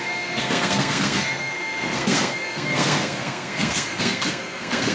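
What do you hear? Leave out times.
Bosch Athlet cordless stick vacuum running on its lower setting with a steady high whine, its floor-head wheels clattering over the tiles in irregular clicks and rattles that are louder than the motor.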